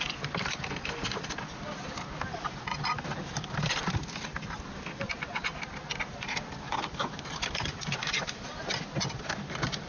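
Irregular small clicks, taps and rattles of plastic wiring-harness connectors and a car stereo's sheet-metal case being handled and pushed into place in a dashboard opening.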